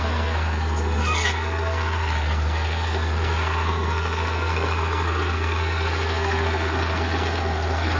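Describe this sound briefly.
Heavy diesel engine of an earthmoving machine running steadily with a deep, even drone.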